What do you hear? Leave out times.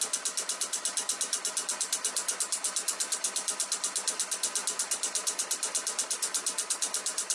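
Metal lathe machining the faces of cast paddles with a homemade boring bar, the cut giving a fast, very regular clunking.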